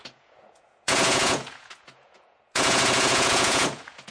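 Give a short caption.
AR-pattern rifle firing on full automatic in four bursts.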